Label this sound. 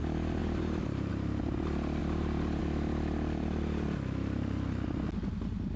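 motorcycle engine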